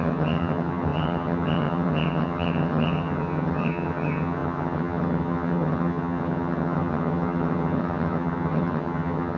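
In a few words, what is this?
parrot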